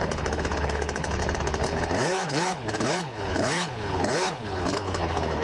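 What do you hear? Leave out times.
Motocross bike engine revving up and down as it is ridden hard around the track, heard close from a camera mounted on the handlebars.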